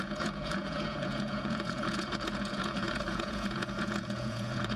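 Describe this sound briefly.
An off-road vehicle's engine running at speed, heard from on board over a constant rushing noise.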